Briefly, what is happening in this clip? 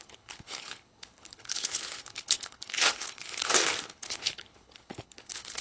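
Wrappers of Panini Mosaic Fast Break basketball card packs being torn open and crinkled.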